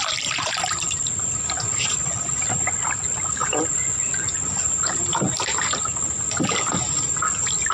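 Water trickling and dripping with small, irregular splashes around a small boat moving slowly along a still creek. A faint, steady high-pitched tone runs underneath.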